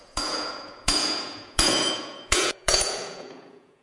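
Five hammer blows on a metal drift, driving the grooved ball bearings and distance bush out of a Westfalia purifier's clutch drum; each strike rings metallically and dies away, and the last two come close together.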